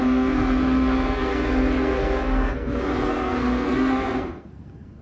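A locomotive's multi-chime air horn sounding a chord in two blasts, a long one and a shorter one, with a brief break between them, then stopping.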